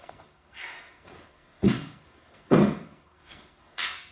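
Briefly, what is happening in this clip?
Six sharp, whip-like cracks at uneven intervals from a karate kata's strikes: the gi snapping and hands slapping as each technique lands. Some of the cracks have a dull thump underneath.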